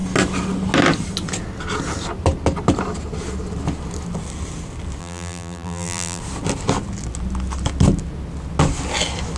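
Scattered sharp taps and crinkly rustling of hands handling notebook paper, a small plastic pencil sharpener and loose pencil shavings; the loudest tap comes about half a second in.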